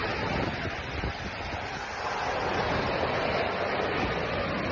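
Loud, steady rush of water and air on a handheld camera's microphone as it rides down an enclosed tube water slide into the splash pool.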